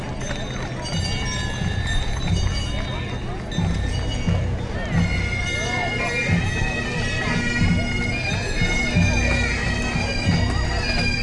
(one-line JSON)
{"title": "Westville Canada Day Parade, July 1st 2010 11.30hrs", "date": "2010-07-01 11:30:00", "latitude": "45.56", "longitude": "-62.71", "altitude": "68", "timezone": "America/Halifax"}